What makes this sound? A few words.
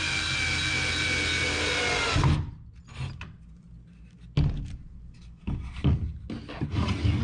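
cordless drill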